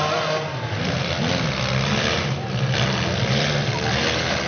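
Several four-cylinder demolition derby cars' engines running and revving together, their pitch rising and falling over a steady wash of noise.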